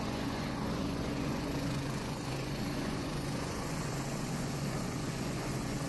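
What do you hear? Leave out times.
AgustaWestland AW109 Grand New helicopter running on the ground with its main rotor turning as it taxis: a steady turbine whine over rotor and engine noise.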